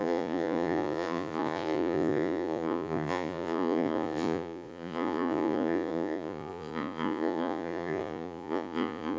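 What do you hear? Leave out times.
Glass and stainless-steel pot lids spinning and wobbling on their rims on a wooden tabletop, a continuous rattling clatter full of small clicks that swells and fades several times.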